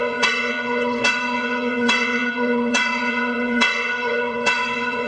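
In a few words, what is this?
church bell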